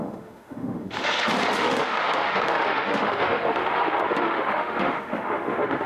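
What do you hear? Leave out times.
Thunder.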